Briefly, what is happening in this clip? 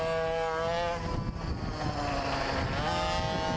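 Mini bike engine heard close up while racing, revving hard and pulling back: its pitch climbs on each straight and falls away into each corner, over and over. Low wind rumble on the microphone runs beneath it.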